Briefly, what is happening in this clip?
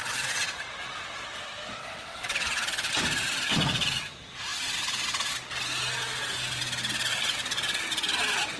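Radio-controlled model cars driving around, their motors rising and falling in pitch as they speed up and slow down.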